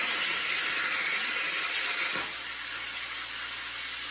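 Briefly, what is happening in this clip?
Chicago Electric 40-amp plasma cutter on a CNC plasma table cutting steel plate.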